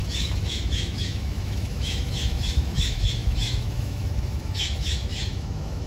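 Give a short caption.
A bird calling in runs of short, repeated notes, two to six at a time, with pauses between runs.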